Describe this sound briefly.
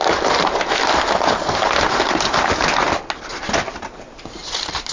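Close handling noise: hands rustling and crinkling right by the microphone.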